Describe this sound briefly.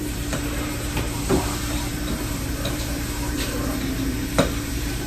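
Butter-and-sugar cookie dough being creamed by hand in a glass bowl: the utensil stirs and scrapes through the stiff mixture, with a few sharp clinks against the glass.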